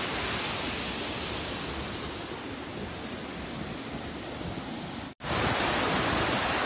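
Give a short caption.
Waterfall in full spate, white water pouring over rocks with a steady rushing sound.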